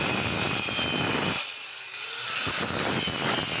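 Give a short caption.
A 100 mm handheld angle grinder fitted with a toothed wood-cutting saw blade in a homemade base plate.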